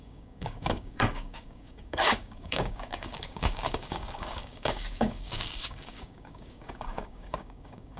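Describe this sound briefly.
Panini Optic baseball card box and packs being opened by hand: wrappers tearing and crinkling, with irregular sharp snaps and short rustles as they are pulled apart.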